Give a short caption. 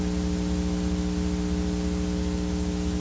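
Steady electrical hum with several fixed tones over a layer of hiss, unchanging throughout: the blank signal of a VHS transfer, with no programme sound.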